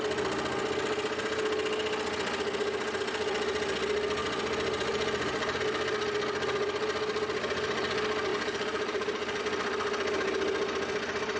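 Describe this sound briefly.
Scroll saw running with a steady hum, its blade cutting through a block of padauk wood as the piece is fed along the pattern line.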